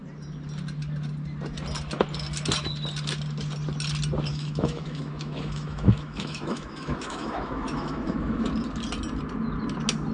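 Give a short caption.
Scattered light metallic clicks and clinks of climbing hardware: carabiners and quickdraws knocking on the lead climber's harness and being handled as the rope is clipped. A low steady hum runs under the first two-thirds.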